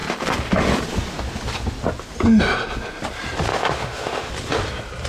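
Scuffs, scrapes and clicks of a person scrambling over a breakdown pile of lava rock, with a brief vocal sound about two seconds in.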